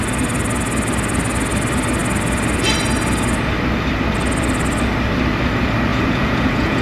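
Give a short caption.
TGM4 diesel-hydraulic shunting locomotive running slowly along the track toward the listener, its engine rumble growing steadily louder.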